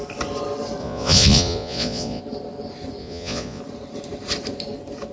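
Hands handling a Zippo lighter and its cardboard presentation box: a couple of sharp knocks about a second in, then scattered light clicks and rustles, over a faint steady hum.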